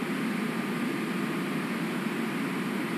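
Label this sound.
river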